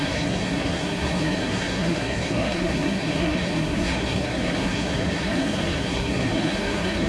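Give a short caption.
BNSF grain train of covered hopper cars rolling past: a steady, loud rumble and clatter of steel wheels on rail.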